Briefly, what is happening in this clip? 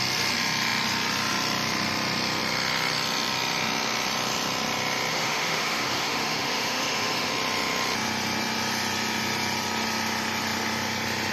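Richpeace computerized non-stop quilting machine running, its sewing head stitching continuously as the gantry moves: a steady mechanical hum.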